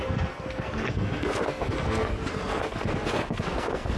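A hiker's footsteps on a dry dirt forest trail strewn with fallen pine needles and leaves: an irregular run of steps with rustling.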